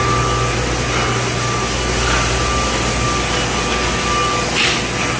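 Steady hum of running factory machinery, with a thin steady whine over it that stops just before a single sharp clack near the end.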